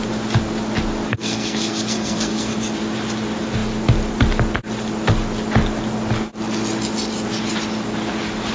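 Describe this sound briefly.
Hands rubbing coarse kosher salt into raw steaks on a wooden cutting board: soft scratching and rubbing, with a few light thumps as the steaks are stood on edge and moved, over a steady low hum.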